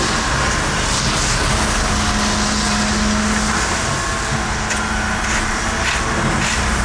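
Diesel engine of a Hitachi wheeled excavator running steadily with a low drone, with a few short scrapes of a snow shovel about four and a half, five and a half and six and a half seconds in.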